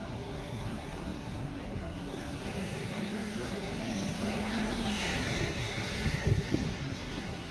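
City street traffic noise: a steady rumble of passing vehicles, a little louder around the middle, with a few sharper peaks near the end.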